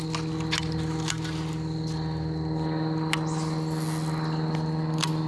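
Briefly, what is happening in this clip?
Electric trolling motor humming steadily with a faint high whine, with four sharp clicks over it.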